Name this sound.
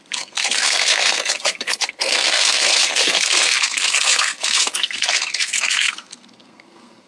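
wrapper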